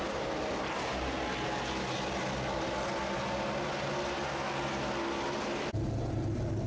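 Steady, loud din of engines and machinery around a race-car garage area. About six seconds in, it cuts abruptly to a deeper, steady hum of car engines idling.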